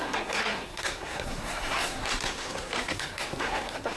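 Large paper plan sheets being handled and flipped over on an easel, rustling and crackling in a string of short, irregular scrapes.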